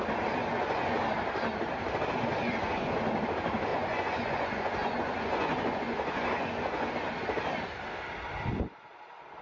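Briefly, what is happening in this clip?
Kota Jan Shatabdi Express passing at speed.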